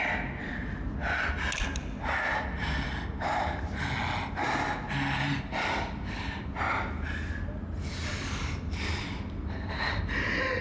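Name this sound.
breathing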